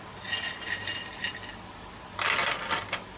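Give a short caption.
Kitchenware clinking and knocking: a run of light clicks and short ringing clinks.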